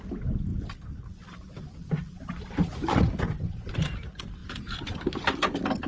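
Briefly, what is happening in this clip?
Steady low rumble on a small fishing boat, with scattered clicks and knocks as rockfish are handled over a plastic barrel.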